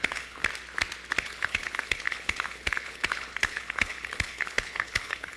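Audience applauding, with many hands clapping together and some sharper single claps standing out.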